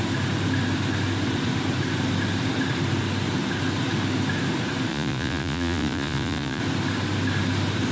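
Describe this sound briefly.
A steady, unchanging low droning hum under an even hiss.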